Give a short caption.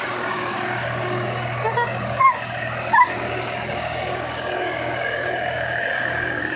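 Diesel farm tractor engine running steadily as the tractor drives over a field, with a few brief louder surges and two sharp clicks past the midpoint.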